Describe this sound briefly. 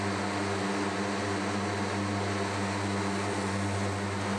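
Handheld thermal fogging machine, its pulse-jet engine running steadily with a loud, low buzzing drone as it blasts out insecticide fog.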